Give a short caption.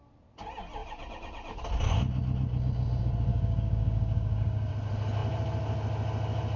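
A 2006 Ford F-250's 6.0 Power Stroke V8 turbodiesel cold-starting, heard at the exhaust tip through a Magnaflow muffler.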